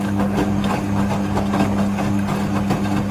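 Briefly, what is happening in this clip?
Midea front-loading washing machine drum turning during the first rinse, wet clothes tumbling and water sloshing over a steady low motor hum.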